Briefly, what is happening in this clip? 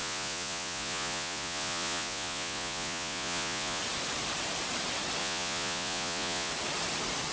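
Waterfall: water pouring in several streams down broad sloping rock slabs into a pool, a steady rush with no break.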